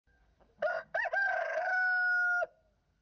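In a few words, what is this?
rooster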